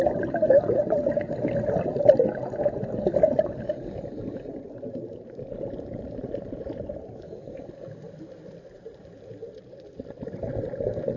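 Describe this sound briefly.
Muffled underwater sound picked up by an action camera in a waterproof housing.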